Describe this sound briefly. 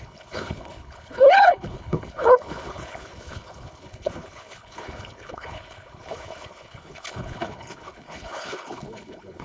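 Small boat's motor running steadily.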